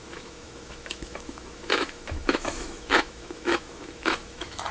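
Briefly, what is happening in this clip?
Close-up eating sounds: a man chewing mouthfuls of rice and soft simmered daikon and mackerel, with scattered light clicks of chopsticks against ceramic bowls.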